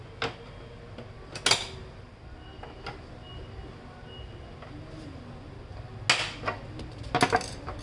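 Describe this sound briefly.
Plastic snap latches of an HP LaserJet Pro M26 printer's side cover clicking and popping as the panel is pried loose with a screwdriver. Sharp clicks.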